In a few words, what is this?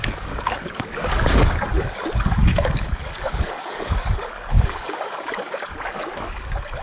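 wind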